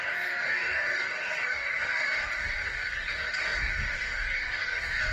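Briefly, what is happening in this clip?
Tamiya MFU-01 sound unit in an RC Globe Liner truck playing a diesel-engine sound through its small speaker.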